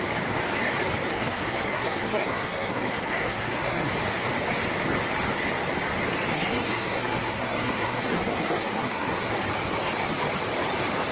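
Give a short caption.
Water of a shallow, rocky mountain stream rushing over boulders and through small rapids: a steady, even rush.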